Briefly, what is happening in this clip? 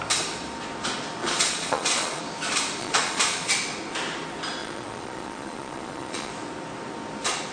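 Handling noise from a metal handheld wireless microphone: many irregular clicks, taps and knocks as it is gripped, turned over and set down on a wooden table.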